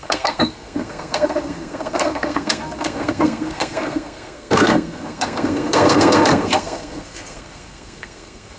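Domestic sewing machine stitching a straight stitch in short stop-start runs, with irregular clicks between them; the longest and loudest run comes about five and a half seconds in, and the machine is quiet near the end.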